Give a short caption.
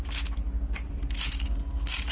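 Small plastic balls rattling and clattering inside the clear plastic domes of a toy train as it is turned over in the hands.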